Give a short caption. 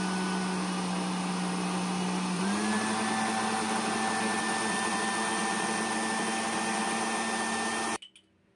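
Electric blender motor with its small grinding jar, grinding roasted coffee beans into powder. The motor runs steadily.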